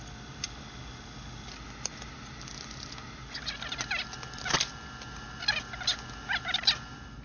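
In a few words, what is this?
keycaps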